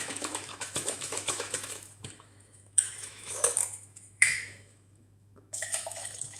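Liquid sloshing in a plastic juice bottle as it is shaken, then a sharp knock a little past halfway, and juice poured from the bottle into a plastic cup near the end.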